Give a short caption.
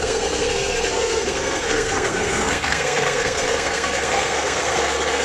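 Steady rolling roar and rattle of a plastic toy car's hard wheels on asphalt as it is towed on ropes.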